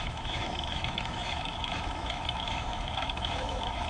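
Citroën Space Scooter rolling along: a steady, even rumble of wheels and ride noise with wind on the microphone.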